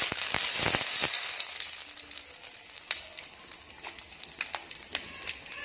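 Green bay leaves and whole garam masala spices frying in hot oil in an aluminium kadai: a loud sizzle that starts the instant the leaves hit the oil and fades over about two seconds into a softer sizzle with scattered pops and crackles.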